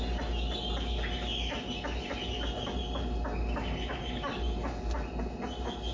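Twelve-day-old basset hound puppies squealing in high-pitched, wavering cries, with many small clicks and a faint steady hum underneath.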